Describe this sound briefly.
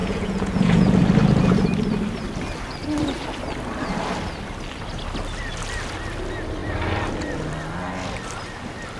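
African elephants calling.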